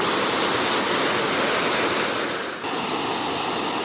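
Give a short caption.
Muddy floodwater rushing over and through gaps in a stone masonry weir.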